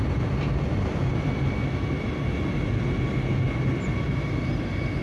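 Rhein-Ruhr-Xpress double-deck electric multiple unit (Siemens Desiro HC) running past at a distance: a steady low rumble with a faint, steady high-pitched whine over it.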